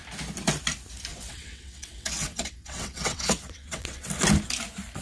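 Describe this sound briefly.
A large cardboard shipping box being opened by hand: tape tearing and cardboard flaps and packaging rustling.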